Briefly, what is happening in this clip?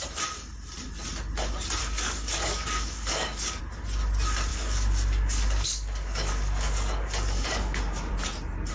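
Venetian blind slats clicking and clattering as a cat pushes and paws among them.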